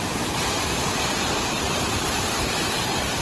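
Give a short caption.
Rough sea surf breaking and washing in foam over a rocky shore: a loud, steady rush of water noise that swells and eases slightly with the waves.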